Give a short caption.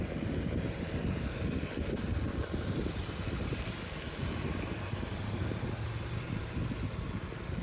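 Steady low rumble of motor vehicles and traffic, with gusts of wind on the microphone.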